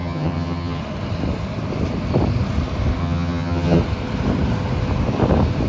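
Vintage passenger train hauled by the NOHAB diesel locomotive MY 1135 running through a station, heard from an open carriage window: a steady rumble of the moving train, with a few short louder knocks or clatters about two and a half, four and five and a half seconds in.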